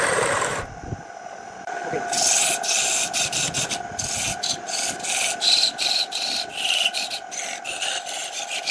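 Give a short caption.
Wood lathe running with a steady motor whine while a turning chisel cuts and scrapes the spinning segmented wood blank, in irregular spells of hissing cutting noise.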